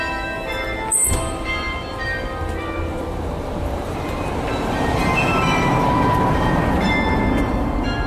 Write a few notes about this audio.
Following a person walking on the very pleasant pontoon, made in wood, over the Dijle river. Far away, the (also) pleasant sound of the OLV-over-de-Dijlekerk carillon.